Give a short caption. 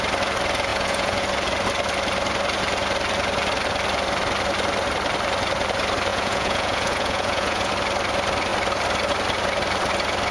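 Freshly restored Hart-Parr 28-50 tractor engine running steadily at idle.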